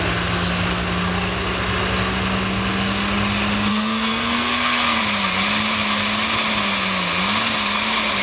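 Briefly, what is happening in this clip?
Turbine-engined pulling tractor making a pull.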